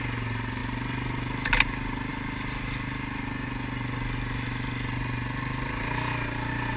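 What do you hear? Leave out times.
ATV engine running while the quad is ridden over sand and dirt, its pitch rising and falling with the throttle.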